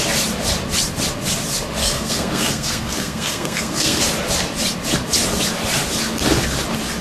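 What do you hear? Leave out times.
Hands massaging a bare thigh, skin rubbing and sliding over skin in many short, faint strokes.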